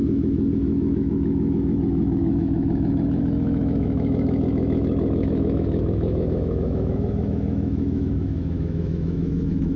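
Mk4 Toyota Supra's straight-six idling steadily, with only the exhaust note heard and no clutch chatter.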